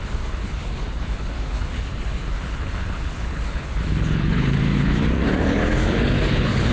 cologne, mediapark, brücke
On the bridge that leads over a small artificial lake on a late afternoon. Some mellow wind and some passengers.
soundmap nrw - social ambiences - sound in public spaces - in & outdoor nearfield recordings
mediapark, bridge, September 2008